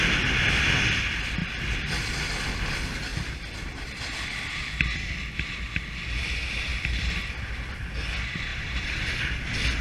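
Snowboard base and edge scraping over groomed snow, a hiss that swells and fades every few seconds as the board turns, with wind buffeting the microphone as a low rumble.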